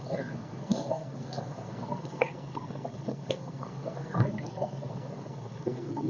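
Soft, faint squelching of hands working potato slices through wet pakora batter in a bowl, with scattered small clicks and a dull thump about four seconds in.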